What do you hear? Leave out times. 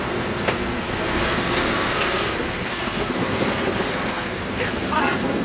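Wind buffeting the microphone over the steady running drone of a sportfishing boat's engine and the wash of the sea.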